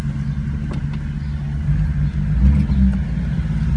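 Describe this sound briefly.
Car engine idling with a low, steady rumble, heard from inside a car's cabin.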